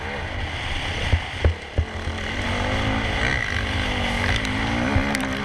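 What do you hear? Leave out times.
Motocross bike engine heard from on board during a race, the revs rising and falling through turns and straights.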